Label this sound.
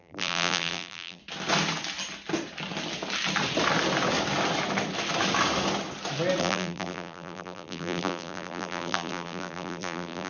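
mahjong tiles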